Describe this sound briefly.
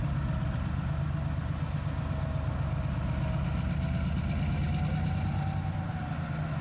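EMD SW1500 switcher's diesel engine working as the locomotive pulls tank cars past.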